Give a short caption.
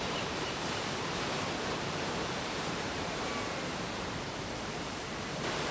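Big ocean waves breaking against a concrete seawall.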